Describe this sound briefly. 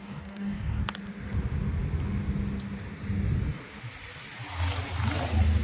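A road vehicle's engine running, its level rising and falling.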